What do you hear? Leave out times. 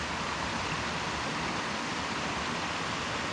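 Small mountain headwater stream running steadily over rocks and little cascades.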